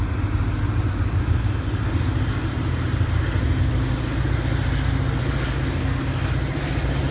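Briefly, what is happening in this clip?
Caltrain EMD F40PH-2C diesel-electric locomotive pulling its bi-level train away.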